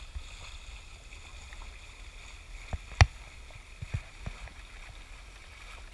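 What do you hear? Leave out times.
Wind buffeting the microphone and water washing past a sailboat's hull.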